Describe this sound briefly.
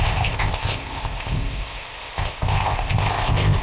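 Typing on a computer keyboard.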